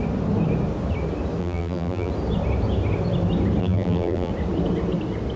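Small birds chirping, many short high chirps that come quicker and denser from about halfway through, over a steady low background rumble.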